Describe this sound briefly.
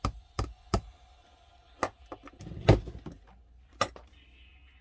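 Sharp taps on a hard surface.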